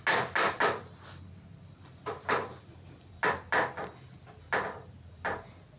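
Irregular sharp knocks and clinks of kitchen utensils being handled while salt is spooned out, about nine in all, the first three in quick succession.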